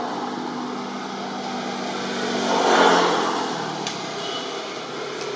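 A motor vehicle passing by. Its engine noise swells to its loudest about halfway through, then fades.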